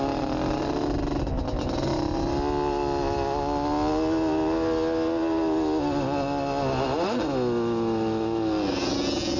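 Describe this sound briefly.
ATV engine running hard under the rider as it crosses sand dunes, its pitch rising and falling over and over with the throttle and gear changes, dropping and climbing again several times.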